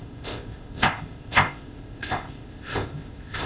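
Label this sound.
knife chopping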